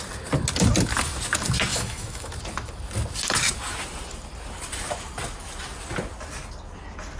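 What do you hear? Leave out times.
Socket ratchet working the nut of a car battery's positive terminal clamp loose.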